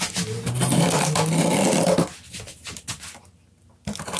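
A small plastic box cutter is drawn along the packing tape on a cardboard box seam, making a scratchy slicing rasp against the cardboard. It stops for a second or so just after the middle and starts again near the end.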